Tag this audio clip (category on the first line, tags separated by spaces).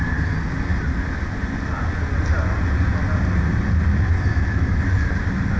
Soundscapes > Nature
artistic-intervention alice-holt-forest Dendrophone field-recording sound-installation nature weather-data data-to-sound modified-soundscape phenological-recording raspberry-pi natural-soundscape soundscape